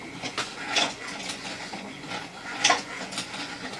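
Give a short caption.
Small 3D-printed walking toy robot running on its single-AA 1.5-volt motor.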